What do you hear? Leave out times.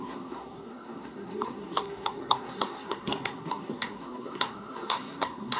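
Chopsticks clicking and scraping against a rice bowl while rice is scooped up to the mouth.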